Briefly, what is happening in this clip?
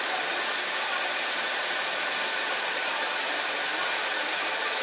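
A servo-controlled double-sided foam cutting machine running with a steady, even rushing noise that holds the same level throughout.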